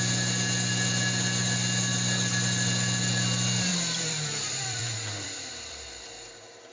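Taig CR19 milling machine's motor running steadily, then switched off about three and a half seconds in and spinning down, its hum falling in pitch and fading away.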